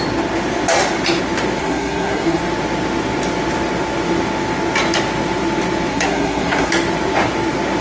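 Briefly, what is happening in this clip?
Scattered metal clicks and knocks as the opened Yamaha mixer amplifier's chassis is handled and screwed back together, with a few short runs of a cordless drill-driver.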